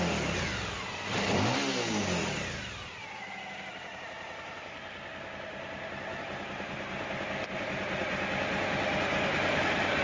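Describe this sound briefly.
Suzuki V-Strom 1000's 1037 cc V-twin engine idling steadily.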